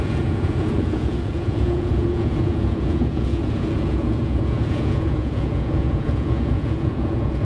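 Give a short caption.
GE diesel locomotive working under load up a grade, heard from inside the cab: a steady engine drone mixed with wheel and rail noise.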